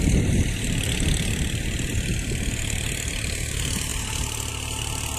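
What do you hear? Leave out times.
New Holland tractor's diesel engine running steadily under load while it drives a PTO rotavator through the soil.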